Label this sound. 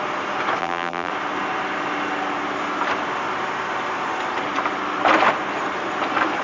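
excavator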